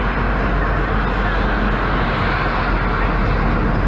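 Steady road noise inside a moving car on a wet road: tyre hiss on wet asphalt over a low engine hum.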